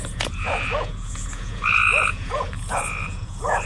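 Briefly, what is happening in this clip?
A chorus of frogs calling.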